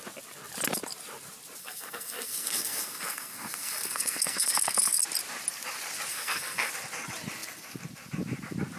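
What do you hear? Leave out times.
Dogs panting hard during play.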